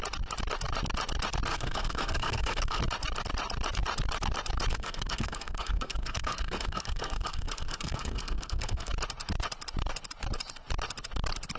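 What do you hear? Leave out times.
A ridden horse moving along, its hoofbeats thudding in a steady rhythm, heard through a jolting saddle-mounted camera with a heavy low rumble of handling and wind on the microphone.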